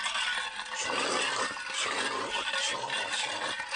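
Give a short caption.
A few crackles from a plastic water bottle.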